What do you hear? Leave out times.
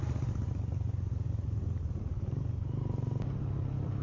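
Motorcycle engine running steadily at cruising speed.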